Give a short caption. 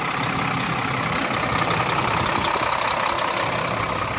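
The Mack diesel engine of a 2007 Mack Granite dump truck idling steadily, heard close up at the open engine bay.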